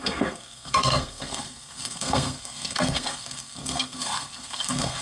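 Two wooden spatulas stir-frying crisp, sugar-glazed dried chili peppers in a nonstick frying pan, one scraping, tossing stroke about every second. A sharp knock comes right at the start.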